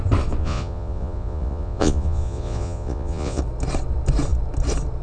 Sound effects > Objects / House appliances
FOLYProp-Blue Snowball Microphone Lightbulb, Unscrew, Screw Nicholas Judy TDC
Unscrewing and screwing a lightbulb.